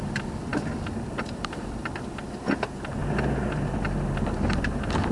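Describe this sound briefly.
A car heard from its own dashboard camera while driving slowly: steady engine and tyre rumble.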